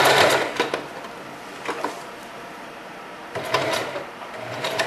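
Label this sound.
sewing machine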